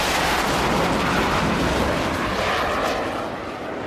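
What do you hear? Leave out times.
A loud aircraft flyby roar that starts suddenly, with a quick falling whine at its onset.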